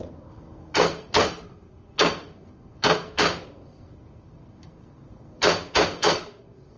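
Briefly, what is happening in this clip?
Small hammer striking a bent steel transmission-gear retaining clip to beat it flat: eight sharp metallic blows in uneven groups of two, one, two and three.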